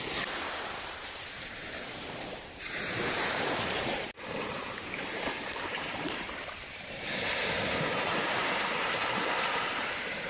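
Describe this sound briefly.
Small waves washing up on a sandy beach.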